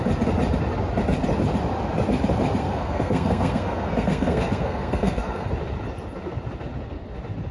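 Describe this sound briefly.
E231-series 1000 and E233-series 3000 commuter electric train accelerating past, its wheels clattering rhythmically over the rail joints.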